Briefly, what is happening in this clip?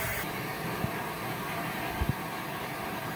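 Battle of Britain class steam locomotive 34059 'Sir Archibald Sinclair' standing with a steady hiss of steam.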